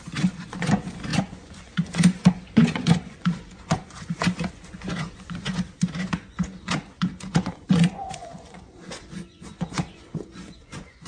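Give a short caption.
Stiff brush scrubbing dirt from a horse's hoof sole and frog, in quick, irregular rasping strokes.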